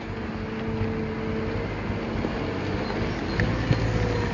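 Diesel engine of a Cat M315D wheeled excavator converted to a road-rail machine, running steadily with a held whine above it as the machine travels along the track, growing gradually louder as it approaches.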